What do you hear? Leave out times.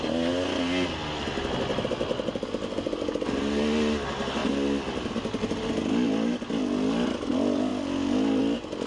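KTM 300 two-stroke dirt bike engine under load on a trail ride.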